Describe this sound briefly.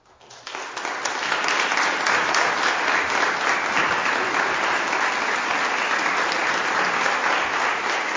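Audience applauding.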